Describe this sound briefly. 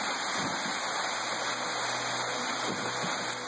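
Waterfall falling free off a rock face into a river pool.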